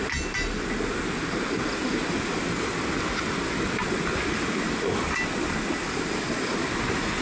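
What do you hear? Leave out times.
Steady rushing of a river flowing.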